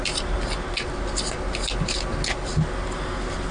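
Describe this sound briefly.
A deck of oracle cards being shuffled by hand.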